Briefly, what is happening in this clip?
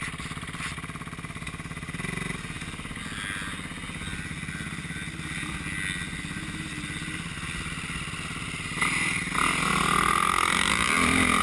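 KTM motocross bike's engine, heard from a camera mounted on the bike itself.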